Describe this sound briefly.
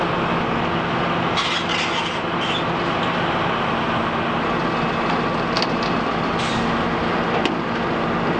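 An engine running steadily at idle while a school bus is pulled by chain up a steel lowboy trailer ramp.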